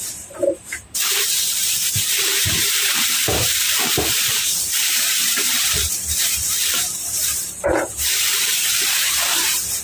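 Thin plastic produce bag crinkling and rustling as it is handled, a steady hiss-like rustle for most of the time, with a few light knocks and one sharper knock near the end.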